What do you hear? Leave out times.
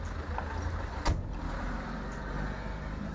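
Car engine and road noise while driving, a steady low hum.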